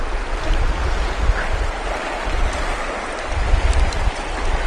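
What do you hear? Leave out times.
River current running steadily.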